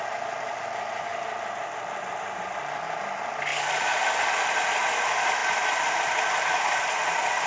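Stationary vertical belt sander running. About three and a half seconds in, a cherry wood wedge blank is pressed against the belt and the sound gets louder and hissier as the wood is sanded.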